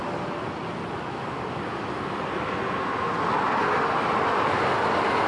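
Steady road traffic noise that swells as a vehicle passes, loudest from about three and a half seconds in.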